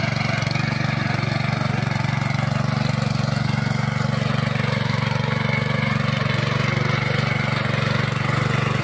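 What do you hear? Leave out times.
Honda FQ650 power weeder's single-cylinder four-stroke petrol engine running at a steady speed under load while its rotary tines till soil. The engine note holds even and unbroken throughout.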